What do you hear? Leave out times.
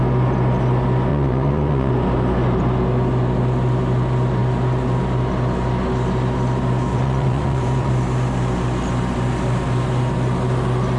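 Ferris stand-on mower's engine running steadily at mowing speed with its cutting deck engaged.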